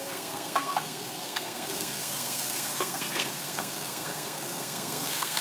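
Mud crab being broken apart and cut on a wooden chopping block: a few sharp cracks and knocks of shell and blade against the block, over a steady hiss.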